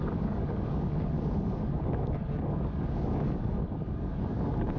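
Steady wind rumble on the camera microphone from a road bicycle riding at about 30 km/h.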